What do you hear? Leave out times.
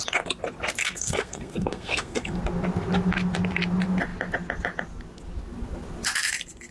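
Close-miked mouth sounds of biting into and chewing a glossy black berry-shaped treat: a dense run of crisp crunching and crackling clicks, with wet chewing as the lips close.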